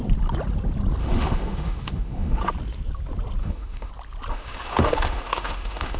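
Wind buffeting the microphone, and water splashing as a landing net scoops a hooked bass out of the lake. The loudest splash comes about five seconds in.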